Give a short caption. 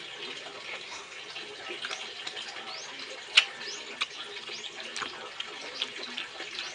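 Eating sounds: chewing and smacking with a few sharp clicks.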